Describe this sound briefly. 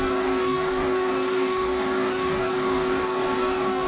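Hayward Super Pump VS variable-speed pool pump running steadily at 3200 RPM, its top speed: a constant hum with a few held tones over a steady hiss.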